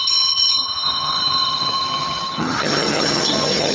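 A bell rung rapidly for about the first second, then ringing out and fading, signalling an interval being announced. About two and a half seconds in, a murmur of voices starts.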